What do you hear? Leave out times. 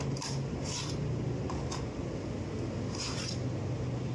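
Small knife slicing red onion on a steel plate.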